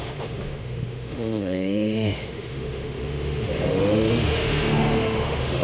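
A vehicle engine revving up and down twice, each swell lasting about a second, over a steady low hum. A broad rush of noise swells up near the end.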